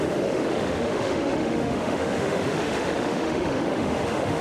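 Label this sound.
freight train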